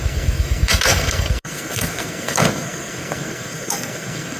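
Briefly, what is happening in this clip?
Bamboo poles being handled, with irregular hollow knocks and clacks as the poles strike one another.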